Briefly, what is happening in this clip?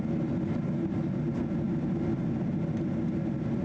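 Steady cabin noise inside a Boeing 777-200ER in flight: the deep rush of airflow and the hum of its two Rolls-Royce Trent 895 engines, even and unchanging, with a few faint clicks.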